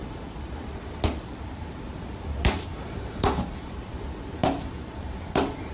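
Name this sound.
finger snap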